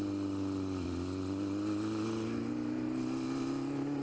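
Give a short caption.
Motorcycle engine accelerating under the rider.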